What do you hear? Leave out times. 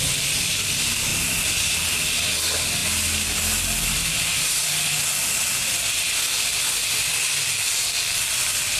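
Beef tenderloin steak sizzling in a hot grill pan, a steady loud high-pitched hiss.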